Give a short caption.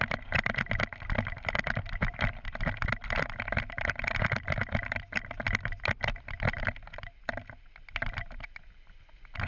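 Mountain bike rolling fast down a loose rocky gravel track: a constant rushing noise with rapid rattling and clattering of tyres, chain and frame over the stones.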